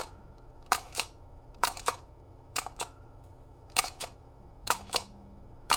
Sound effects > Objects / House appliances
A spinning face toy.